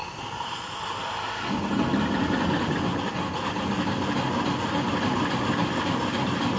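A homemade steam donkey's twin steam engines starting up as the steam valve is opened: a hiss of steam starts at once, and about two seconds in the engines begin running slowly, with their cylinder drain cocks still open and blowing steam.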